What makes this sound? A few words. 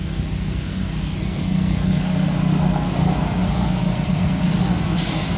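vehicle engine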